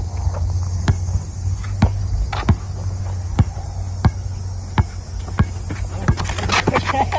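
A basketball being dribbled on an outdoor hard court, one sharp bounce about every two-thirds of a second. Near the end comes a quick jumble of scuffs and knocks.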